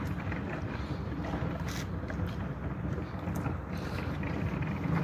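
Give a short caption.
Steady low outdoor rumble, fluctuating in level, with a few faint clicks.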